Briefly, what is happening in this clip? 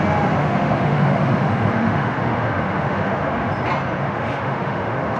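Diesel engine of a Liebherr LTM 1100-5.2 mobile crane running steadily, with a faint whine that slides in pitch.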